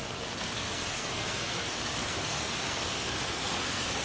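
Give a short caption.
A waterfall and its whitewater cascade.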